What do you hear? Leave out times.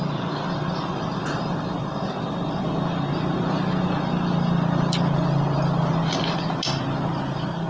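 Steady low rumble in the background, with a few sharp clicks and crunches of eating by hand from a plastic bowl.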